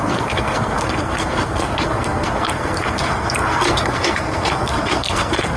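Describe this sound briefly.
Two people eating: chewing and slurping noodles.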